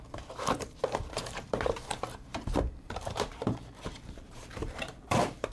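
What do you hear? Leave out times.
Trading-card packaging being opened by hand.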